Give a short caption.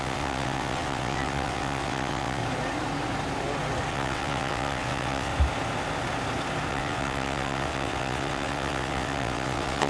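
Fire truck engine idling steadily, a constant drone with a low hum, broken by a few short knocks and thumps.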